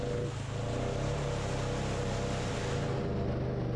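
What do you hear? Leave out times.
Honda Rubicon ATV's single-cylinder engine running steadily under throttle as the quad drives into a mud hole.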